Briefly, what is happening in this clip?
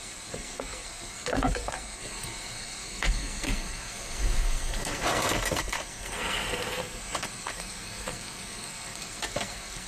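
Wooden chopsticks beating eggs in a stainless steel cup.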